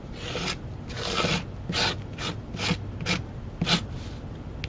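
Metal palette knife scraping and smearing thick whipped spackle paste across a stencil, in about eight uneven strokes, the first ones longer and the later ones short and sharp.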